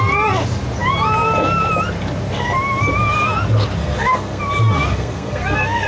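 A newborn Dogue de Bordeaux puppy squealing and crying in short, high, thin whines, about one a second, some sliding up in pitch and some falling. Soft low bumps and shuffles can be heard underneath.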